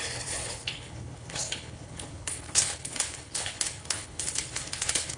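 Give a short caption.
Onion frying in hot oil in a non-stick pan.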